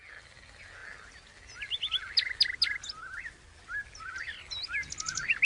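Several wild songbirds singing and calling together, a busy overlap of quick chirps and rising whistled notes.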